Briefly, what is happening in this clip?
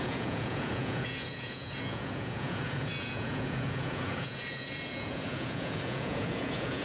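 CSX double-stack intermodal freight train rolling past steadily, a loud continuous rumble and clatter of steel wheels on rail.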